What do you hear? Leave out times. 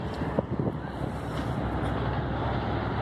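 Diesel-hauled passenger train approaching and passing along the platform.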